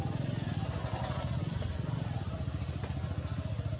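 A small engine running with a fast, even putter. It grows loudest about a second in, then slowly fades.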